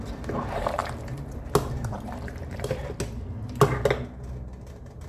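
Chili garlic sauce cooking in a pot of hot oil: a steady low bubbling with scattered sharp pops and clinks, the loudest about one and a half, three and three and a half seconds in.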